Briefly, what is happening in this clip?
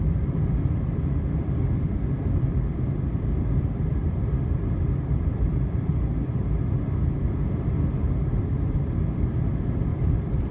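Jet airliner cabin noise while taxiing: a steady low rumble from the engines at taxi power, with a faint steady whine above it, heard from inside the cabin.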